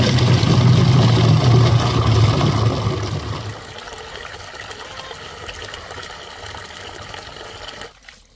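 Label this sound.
water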